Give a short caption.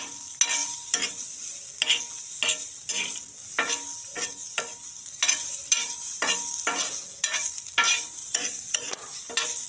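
Spatula scraping and stirring diced potatoes and vegetables in a wok, in quick repeated strokes over a steady sizzle of hot oil.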